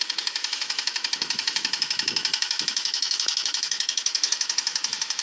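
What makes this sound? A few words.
crossing tick signal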